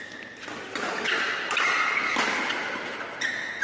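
Badminton rally: sharp racket hits on the shuttlecock, about six in four seconds at an irregular pace, with shoe squeaks on the court.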